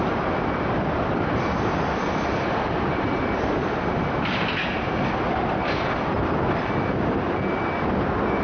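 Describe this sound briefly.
Steady rumble of heavy traffic and diesel engines, with a high reversing or warning beeper sounding in regular pulses throughout.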